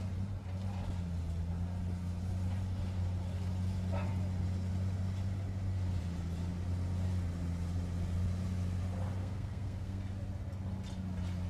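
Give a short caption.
Diesel engines of large Caterpillar tracked demolition excavators running with a steady deep hum, with a few brief clanks and crunches of debris along the way.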